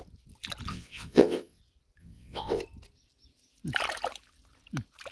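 Wet squelching and sloshing of a hand working in soft mud and shallow water, pulling clams out of a muddy bank, in several short separate bursts.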